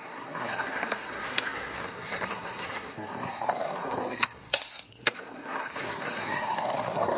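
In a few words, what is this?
skateboard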